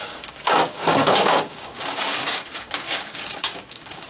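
Handling noises: a burst of rustling and knocking about a second in, then quieter scattered shuffling.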